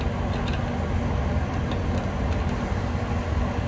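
Steady low mechanical rumble in the background, with a few faint light clicks as a Schrader valve core remover works in the brass service valve ports of an air-conditioning condenser.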